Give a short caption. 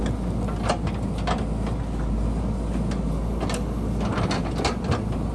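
JCB 3DX backhoe loader's diesel engine running steadily while the bucket scrapes soil down an earth cut face.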